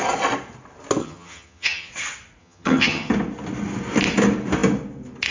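About five sharp clicks or knocks, spaced roughly a second apart, over quieter handling noise in a small room.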